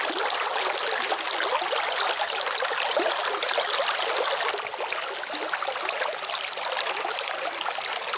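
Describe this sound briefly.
Running water of a small rocky stream.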